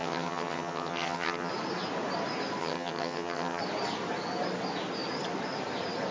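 Small birds chirping in the background: a string of quick, high chirps with falling strokes, repeating over a steady hiss.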